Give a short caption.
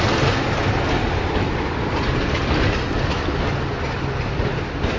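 BR Class 25 diesel locomotive's Sulzer six-cylinder engine running as the locomotive moves away along the track, with wheels clattering on the rails; the sound fades steadily as it recedes.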